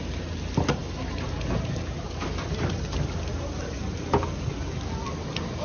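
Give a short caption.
Tap water running steadily in a stream onto a wet work counter, with a few brief knocks in between.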